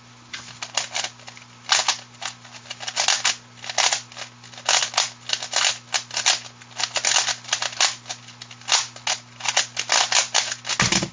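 Plastic 3x3 Rubik's Cube clacking in quick bursts of turns during a speedsolve, the layer turns coming several a second with short pauses between. Just before the end the clacking stops with a heavier thud as the solved cube is set down and both hands slap onto the timer pads to stop the timer.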